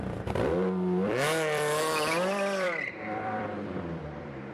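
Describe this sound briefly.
Supercharged Opel Z22SES 2.2-litre four-cylinder running through an exhaust fitted with a flap: steady idle.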